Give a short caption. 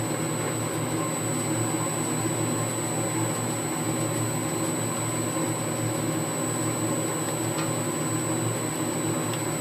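Boxford AUD lathe running under power from an electric motor on a variable-frequency inverter: the spindle, belts and pulleys turn with a steady mechanical hum and a constant high-pitched whine.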